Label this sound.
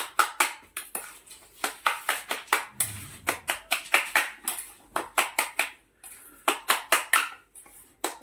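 spoon and bowl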